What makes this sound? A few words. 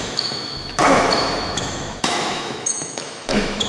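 beat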